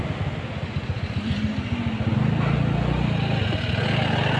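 A small two-wheeler's engine running at low road speed in traffic, its low rapid firing pulse swelling louder about halfway through as it picks up speed.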